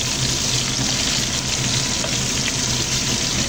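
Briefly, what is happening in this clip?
Pork cubes frying in a pot, a steady sizzle, with a few scattered clinks and knocks of a utensil against the pot.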